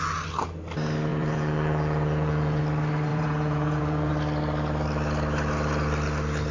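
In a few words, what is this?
motor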